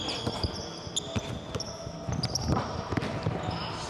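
A basketball bouncing repeatedly on a hardwood gym floor during a live dribble move. Sneakers squeak in short, high bursts as the players cut and slide.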